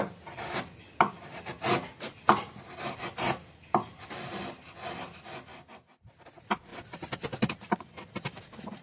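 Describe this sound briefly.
Wood carving chisels cutting into a wooden panel: light scraping and scattered taps of a hand-pushed chisel.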